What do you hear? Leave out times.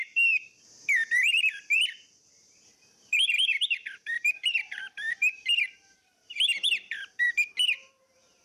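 Orange-headed thrush (anis merah) singing hard.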